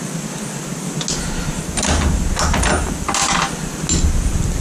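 Sharp metal clicks and clinks, about five spread over a few seconds, from snap ring pliers working the retaining clip on a motorcycle foot peg's mounting pin and from metal parts being handled; the last click rings briefly.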